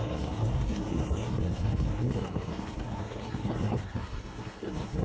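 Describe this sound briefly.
Wind buffeting the microphone over the low rumble of an open-sided cart driving along a rough gravel track, with irregular knocks and rattles as it goes over bumps.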